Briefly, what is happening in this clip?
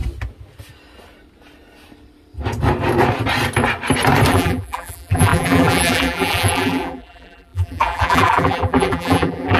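Bursts of rubbing, scraping and knocking from handling inside a wooden kitchen base cabinet among the dishwasher hoses, with a few sharp clicks.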